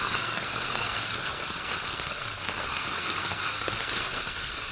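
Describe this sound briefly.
Firework fountains hissing steadily as they spray sparks.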